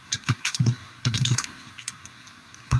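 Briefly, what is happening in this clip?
Computer keyboard typing: irregular runs of keystroke clicks with short pauses between them.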